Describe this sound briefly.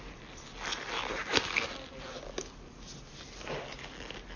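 Blue disposable gloves being pulled onto the hands: rustling and crinkling, with a few sharp snaps and clicks scattered through.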